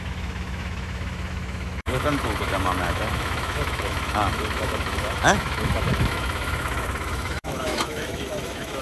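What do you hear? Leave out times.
Diesel engine running steadily at a low idle, with men's voices talking over it.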